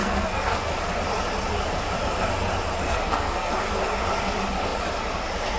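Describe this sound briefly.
Jeweller's soldering torch burning steadily while the joint of a silver bangle is soldered: an even rushing noise with a low rumble underneath.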